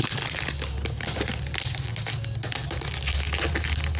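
Foil Pokémon booster pack wrapper crinkling as it is handled and torn open, a dense run of sharp crackles.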